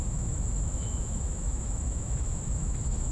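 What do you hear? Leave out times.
Insects calling.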